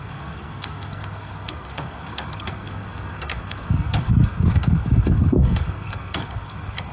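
Cats shifting against a plastic laundry basket and a hard floor: scattered light clicks and taps, with a run of soft low thumps about four to six seconds in.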